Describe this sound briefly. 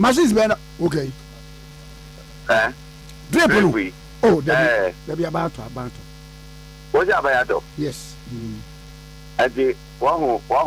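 Steady electrical mains hum running under speech that comes in short bursts with gaps between them.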